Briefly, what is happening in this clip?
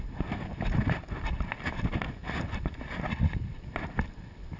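Footsteps on a dirt forest trail, heard through a body-worn camera: irregular knocks and a few sharp clicks over a low rumble of movement noise on the microphone.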